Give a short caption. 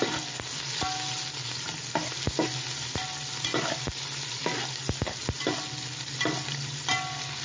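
Sliced onions sizzling in hot oil in a large metal pot as they are fried to brown, with a steady hiss.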